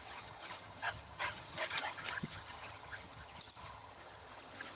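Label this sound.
dog whistle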